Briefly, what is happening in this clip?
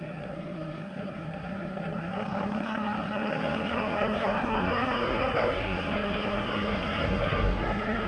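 Yamaha MT-07's parallel-twin engine through a Jeskap GP carbon exhaust, heard on the move with wind noise. It runs steadily.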